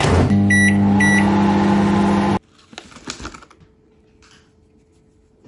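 Kenwood microwave oven starting with a click and running with a loud steady hum. Two short high beeps from its keypad come about half a second in. The hum cuts off abruptly before two and a half seconds in, leaving only a few faint handling sounds.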